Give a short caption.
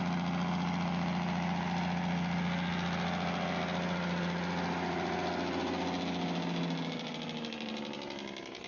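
A vehicle's engine running at a steady pitch.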